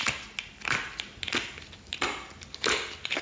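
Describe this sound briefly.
Slime and its plastic containers being handled.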